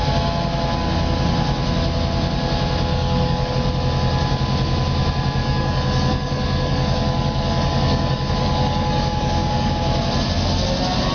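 NOHAB M61 diesel-electric locomotive's EMD 16-567 V16 two-stroke diesel idling steadily, with a steady whine over the low rumble.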